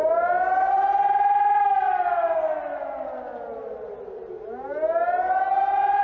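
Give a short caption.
German civil defence warning siren wailing: its pitch climbs quickly.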